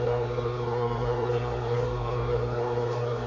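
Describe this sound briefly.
Steady machine hum, an appliance or fan motor running, with a constant low drone and a held tone above it.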